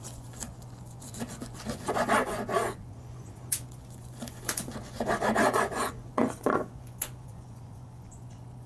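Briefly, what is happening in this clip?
Chef's knife sawing through a rack of smoked baby back ribs on a wooden cutting board: a rasping scrape in two stretches, with several sharp knocks of the blade against the board.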